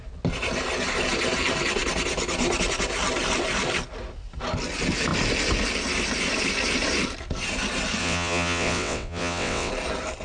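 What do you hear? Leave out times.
A Teflon plate being scuffed by hand against a rough surface: long stretches of scratchy rubbing with short breaks, roughening the plate so the silicone will grip.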